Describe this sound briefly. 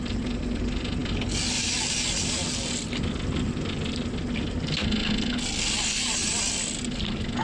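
Boat motor running with a steady low hum.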